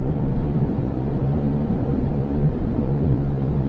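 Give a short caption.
Steady cabin drone of a jet airliner in cruise: a constant low rush of turbofan engine and airflow noise with a faint underlying hum, unchanging throughout.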